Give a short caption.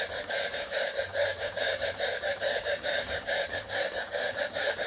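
Jensen 20G model steam engine running steadily on steam from a copper boiler, with a fast, even beat from its cylinder, while it belt-drives a small generator.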